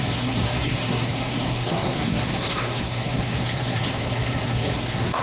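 Bacon cheeseburger patty sizzling on a hot flat-top griddle, a steady hiss over a low hum. A short, loud clatter comes near the end.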